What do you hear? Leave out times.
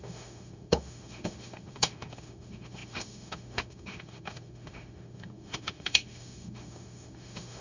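A sheet of paper being folded and creased by hand on a tabletop.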